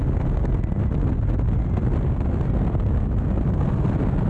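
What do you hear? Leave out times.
Steady wind rushing over the microphone of a motorcycle at highway speed, with the Indian Chieftain's engine and tyre noise beneath it.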